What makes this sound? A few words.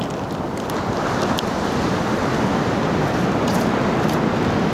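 surf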